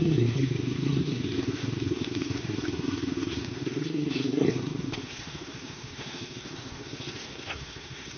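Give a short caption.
Metal spoon stirring and scraping a thick, sticky sweet corn, coconut milk and brown sugar mixture in a metal wok over a wood fire, with a light sizzle.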